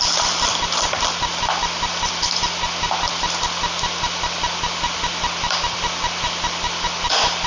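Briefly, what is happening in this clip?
Laptop keyboard keys struck by a small child.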